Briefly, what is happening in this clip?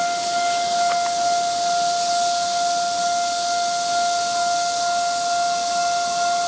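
Railway level-crossing warning alarm sounding a single steady high tone while a Chu-Kuang express passenger train passes, its wheels on the rails making a hiss underneath.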